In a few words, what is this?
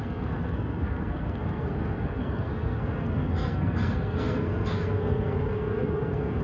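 crow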